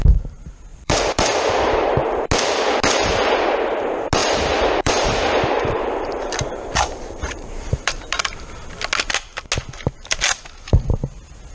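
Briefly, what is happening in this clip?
Rifle shots from a semi-automatic .308 rifle, fired mostly in quick pairs.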